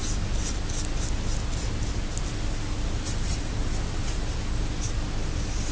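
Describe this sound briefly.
Small paintbrush dragging acrylic paint across paper in short, light scratchy strokes that come in quick clusters with brief pauses, over a steady low hum.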